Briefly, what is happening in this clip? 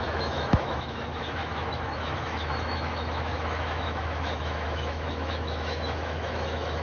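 Heavy construction machinery working: an engine running with a low rumble under a steady, high metallic squeal.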